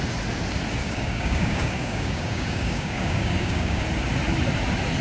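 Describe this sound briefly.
Rhine Falls: the steady rush of a large waterfall's crashing water, with wind rumbling on the microphone.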